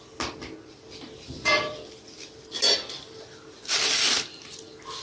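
Dry flatbread being torn and broken by hand, with crisp crackling and rustling in several short spells as the pieces are dropped into steel bowls.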